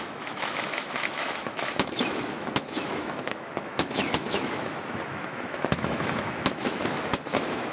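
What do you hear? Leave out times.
Fireworks and firecrackers going off without pause from many spots at once: a constant crackle with frequent sharp bangs and booms.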